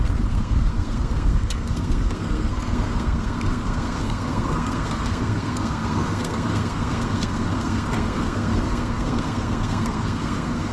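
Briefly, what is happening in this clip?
Early-1970s Peugeot UJ-10 ten-speed bicycle rolling along, heard from a camera clamped to the bike: a steady low rumble of wind on the microphone and tyres on pavement, with a few faint clicks.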